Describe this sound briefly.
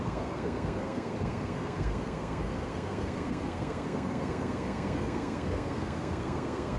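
The Aare River rushing through its narrow rock gorge: a steady, unbroken rush of fast-flowing water.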